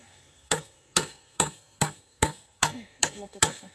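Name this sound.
machete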